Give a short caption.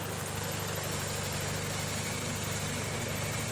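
Toyota Hilux D-4D turbo-diesel engine idling steadily.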